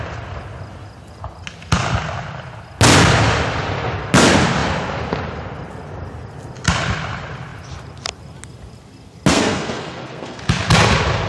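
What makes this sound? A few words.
fireworks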